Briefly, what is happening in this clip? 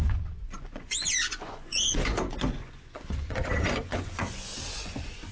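Service-truck body compartments being handled.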